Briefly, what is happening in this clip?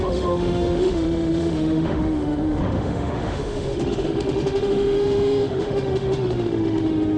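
Yamaha Banshee 350's parallel-twin two-stroke engine under way on the quad. The revs sink and hold steady for a long stretch.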